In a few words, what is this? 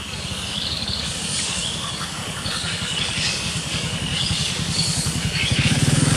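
bird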